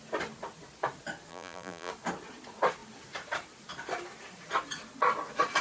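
Irregular light knocks and clicks, sometimes several a second, the loudest about five seconds in.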